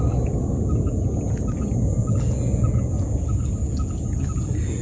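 Night rice-paddy chorus: a steady high-pitched insect trill over a dense low chorus of croaking frogs.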